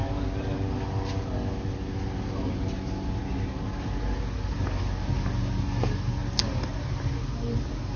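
A steady mechanical hum of a running machine, holding one pitch throughout, with a couple of faint sharp clicks.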